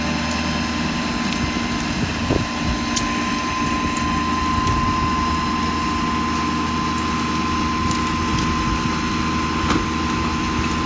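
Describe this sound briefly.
Ford F-550's Power Stroke V8 turbodiesel idling.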